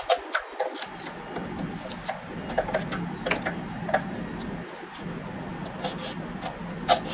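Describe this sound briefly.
Narrow bench chisel pushed down by hand into a dovetail socket, paring out waste: irregular small clicks and crackles as the edge shears wood fibres, over a steady low hum.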